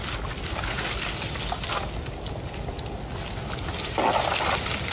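Rubber boots stepping through wet mud, with soft crackling and patter; a louder scuffle about four seconds in.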